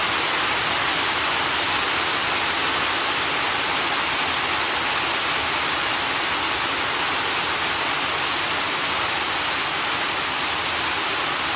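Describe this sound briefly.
Heavy rain falling onto a puddle: a steady, even hiss of many drops striking the water, with no single splashes standing out.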